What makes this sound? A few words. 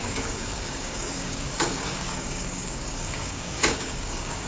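slotted spoon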